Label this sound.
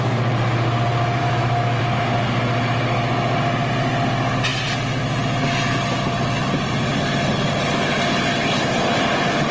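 diesel locomotive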